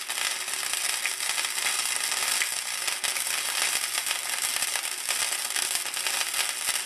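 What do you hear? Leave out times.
Electric arc welding on a cracked sheet-steel siren horn.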